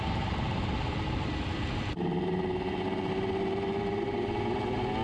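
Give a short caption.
Motorcycle engine under hard acceleration, its pitch climbing through each gear and dropping back at the gear changes.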